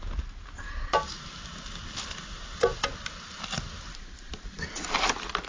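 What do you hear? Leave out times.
Hands tearing and crumbling a thick ash-baked flatbread into a metal cooking pot: crackly rustling of the crust breaking.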